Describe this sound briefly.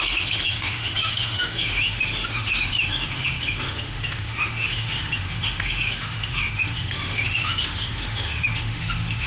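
Many birds chirping densely and continuously over a low steady hum.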